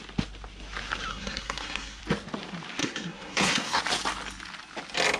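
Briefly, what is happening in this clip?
Handling sounds of camping gear: scattered clicks and light knocks with short bursts of rustling, as a bag is lifted by its strap and a portable kerosene heater is set down and adjusted.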